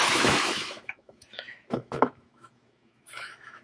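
A burst of rustling or scraping noise lasting about a second, then a few light knocks and clinks of dishes being handled and set down.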